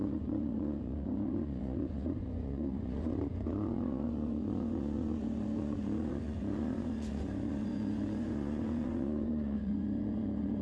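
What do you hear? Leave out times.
Can-Am Renegade 850 ATV's V-twin engine running on a trail ride, its pitch swinging up and down constantly as the throttle is worked.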